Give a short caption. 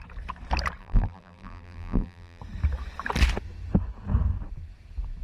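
Lake surf splashing and washing over a waterproof camera held at water level, with a steady low rumble of water and wind on the microphone. Several louder surges come as waves break over the camera.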